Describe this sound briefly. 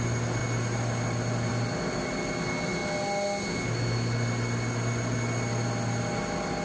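Special-purpose soft-milling machine finish-cutting a CV-joint outer race: steady machining noise.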